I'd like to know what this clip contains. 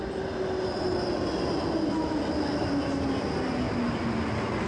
Soundscapes > Urban
Sound of tram moving near a stop in Tampere. Recorded with Apple iPhone 15.
tram, transport, streetcar